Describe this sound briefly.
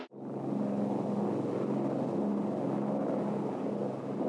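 Avro Lancaster's Rolls-Royce Merlin piston engines droning steadily in flight.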